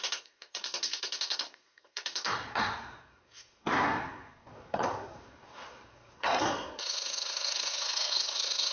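A hammer tapping rapidly on wood, about eight blows a second, then several single sharp knocks. A hand saw then rasps steadily through a wooden blank held in a vise, and near the end a drill press motor hums.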